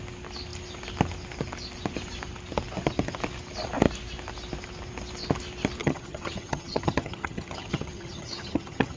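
Rain dripping off a thatched roof's eaves: irregular drops tapping on the ground and stones, with a louder cluster about three and a half seconds in. Short, faint, high bird chirps come every second or so.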